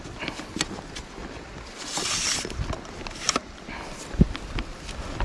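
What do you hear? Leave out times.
Irregular clicks, knocks and rustling of a person moving about on a grassy riverbank with fishing tackle.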